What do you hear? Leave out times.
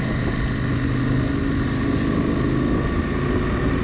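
KTM 790 Adventure R's parallel-twin engine running steadily under way.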